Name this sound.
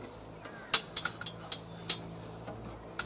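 tool handling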